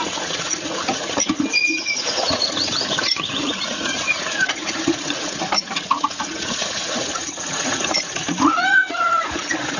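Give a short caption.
Water pouring steadily from a thin plastic tube into a small puddle in a sand pit, with a continuous splashing, gushing noise. A few short chirping calls sound over it.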